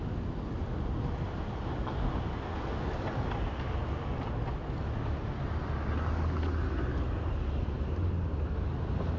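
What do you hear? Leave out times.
Road traffic: vehicle engines running and passing close by, with a steady rumble.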